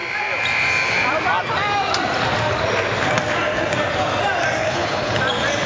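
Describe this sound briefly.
A live basketball game in a gym: the ball dribbling on the court with repeated knocks, under the voices of players and spectators.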